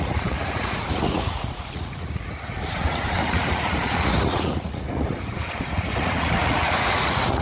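Small waves breaking and washing up on a sandy beach, with wind buffeting the microphone. Two swells of surf rise in the second half, the last cutting off sharply near the end.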